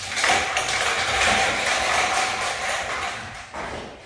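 Aerosol spray-paint can hissing in one continuous spray lasting about three and a half seconds, stopping just before the end.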